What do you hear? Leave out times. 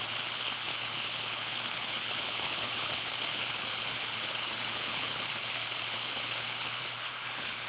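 Tiny blowtorch flame hissing steadily as it plays on and melts a wedge of blue cheese.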